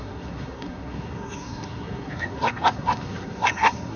Porto, Jardins do Palácio de Cristal do Porto - ducks
a few ducks walked across one of the pathways in the park. the recorder draw their attention for a brief moment. they jabbered around it and continued their way. calls of other birds living in the park in the background.